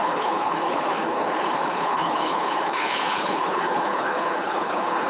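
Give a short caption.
Modern low-floor tram passing close by, with the steady rolling noise of its steel wheels on the street rails and a couple of brief hissing swells.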